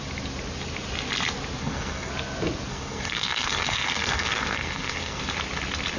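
Aerosol spray can fired through a thin straw nozzle onto a rusted revolver: a short hiss about a second in, then a longer, louder hiss of about a second and a half starting about three seconds in that tails off.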